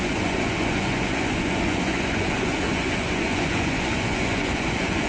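Steady outdoor background noise, a low rumble under a hiss, with no distinct events.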